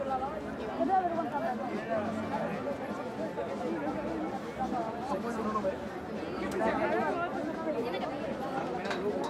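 Crowd of onlookers chattering, many voices talking at once with no single voice clear.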